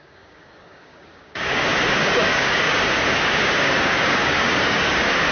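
Heavy rain falling on a tiled roof: a loud, steady hiss that cuts in suddenly about one and a half seconds in and stops just as suddenly near the end, with a much fainter rain hiss before it.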